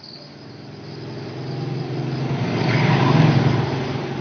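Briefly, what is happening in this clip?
Crickets chirping in a steady pulsing trill.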